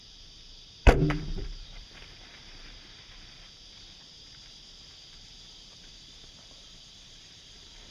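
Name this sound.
bow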